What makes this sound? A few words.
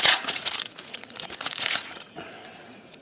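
foil wrapper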